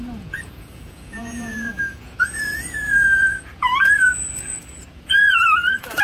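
Stray puppy whining and crying in a series of high, wavering cries, the loudest a little after five seconds in: the distress of a puppy stuck in thick mud and being pulled out. A short noisy scuffle just after six seconds.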